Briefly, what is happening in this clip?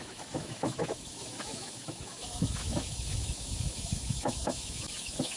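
A knife cutting tomatoes on a wooden cutting board: irregular taps of the blade on the board.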